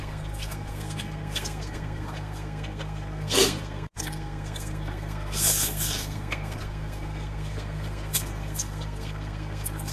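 Close-miked eating sounds of people eating noodles from forks: wet chewing clicks and smacks, with two louder slurps about a third of the way in and around halfway, over a steady low hum.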